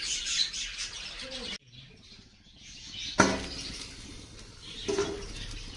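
Small birds chirping rapidly and busily. After a sudden cut, kitchen sounds follow, with one sharp clink about three seconds in and a softer knock near the end.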